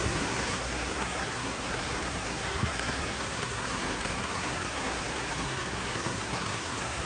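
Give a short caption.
Torrential rain pouring onto a paved street and road, a steady dense hiss.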